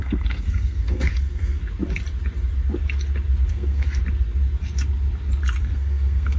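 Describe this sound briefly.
Mouth sounds of a man tasting a sip of carbonated energy drink: swallowing and lip smacks, heard as irregular small clicks over a steady low hum.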